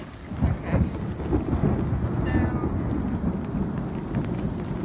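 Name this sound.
thunderstorm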